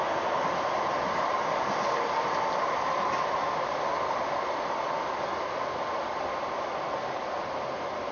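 Passenger train running along the track, heard from inside the carriage: a steady rushing noise of wheels on rail that eases off a little near the end.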